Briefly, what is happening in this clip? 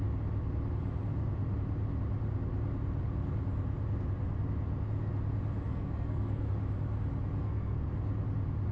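A diesel railcar running along the line, heard from inside the driver's cab as a steady engine and rail drone with a low hum.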